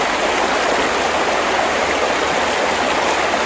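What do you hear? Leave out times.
Soft, steady rush of flowing stream water, even and unbroken, with no rhythm or change.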